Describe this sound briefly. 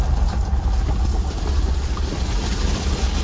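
Mercedes-Benz G-Class driving slowly over a gravel track, heard from inside the cabin: a steady low engine rumble with tyre and gravel noise.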